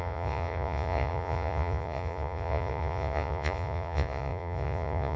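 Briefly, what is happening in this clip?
A bicycle rolling on pavement, heard through a seat-post-mounted camera: a steady, loud low rumble of wind and road vibration, with a few small knocks from bumps in the road.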